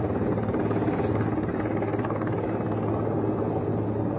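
Helicopter flying low, its rotor chopping steadily over a deep, even hum.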